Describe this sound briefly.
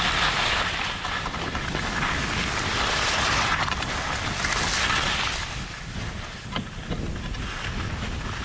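Wind buffeting the microphone while skiing downhill.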